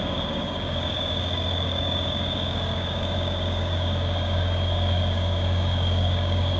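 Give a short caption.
The water-cooled Deutz diesel engine of a JLG 460SJ boom lift running steadily while the telescopic boom is raised, with a constant high whine over the engine sound.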